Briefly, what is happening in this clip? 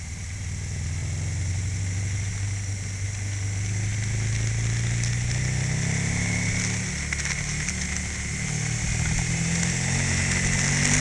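Aprilia sportbike engine pulling under way, its pitch rising and falling several times as the rider accelerates and backs off, under a steady rush of wind hiss on the onboard microphone.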